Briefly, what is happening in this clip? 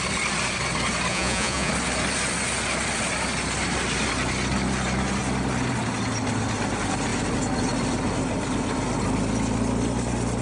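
Tracked armoured vehicles running, with engine noise and the clatter of the tracks.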